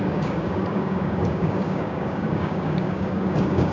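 Tram running along street rails, heard from inside the car: a steady low rumble, with a few light clicks near the end.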